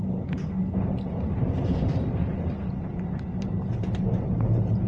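Tram running along its rails, heard from inside the passenger cabin: a steady low hum and rumble with scattered small clicks and rattles.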